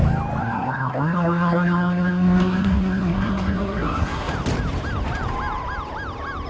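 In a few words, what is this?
police siren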